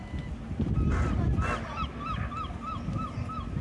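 A bird calling a quick, evenly spaced run of about eight short notes, over a low rumble of wind on the microphone that is loudest in the first half.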